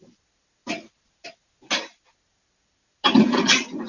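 A few faint, short knocks about a second apart, like footsteps coming back into a small room. Near the end comes a louder, wordless vocal sound from a woman.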